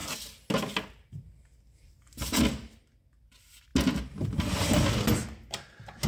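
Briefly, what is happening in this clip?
Wooden dresser drawers sliding in and out, with knocks and scraping of wood on wood and small loose items being handled inside.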